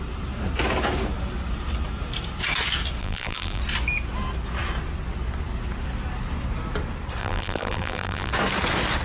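Coins being fed into a vending machine, heard as short clicks and rattles, then a louder clatter about seven and a half seconds in at the machine's delivery door where the bought item lands. A steady low hum runs underneath, typical of a ferry's engines.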